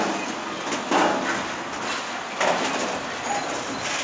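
Slow-moving engineering train of flat wagons rolling past, with three sharp metallic clanks a second or so apart over a steady rolling rumble.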